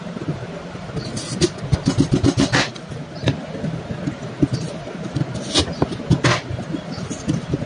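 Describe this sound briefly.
Knife chopping lotus root on a plastic cutting board: three short runs of quick chops, several strokes each, with single knocks of the blade on the board in between.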